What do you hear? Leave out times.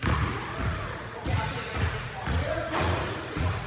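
A basketball bouncing repeatedly on a hard floor, dribbled over and over in a free-throw shooting routine, many short thuds through the whole stretch.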